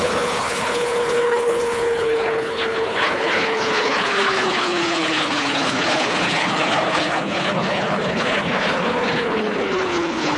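F-15 fighter jet flying past, its twin jet engines giving a loud rushing noise with a whine that drops in pitch as it goes by, then drops again a few seconds later.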